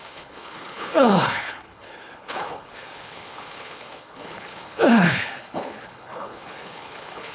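A man groaning with effort through reps of heavy single-leg squats: two loud strained groans that fall steeply in pitch, about four seconds apart, with short breaths after each.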